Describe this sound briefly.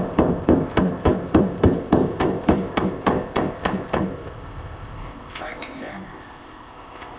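A hammer tapping the hydraulic swivel housing to seat it against the lathe chuck: a few scattered metallic taps.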